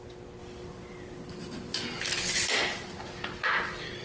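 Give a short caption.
Marking tools handled against drywall.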